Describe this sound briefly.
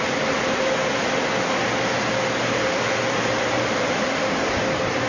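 Automatic car wash dryer blowers running.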